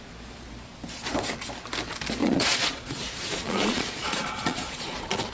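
Rustling, crinkling and scraping of packing materials (paper sheet, plastic bag, styrofoam blocks and cardboard box) being handled, starting about a second in and going on with many small crackles and rubs.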